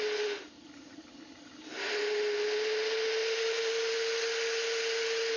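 Homemade steam whistle built from an empty propane cylinder, blowing one steady tone over a rush of steam hiss. The whistle drops out about half a second in and sounds again about a second and a half later.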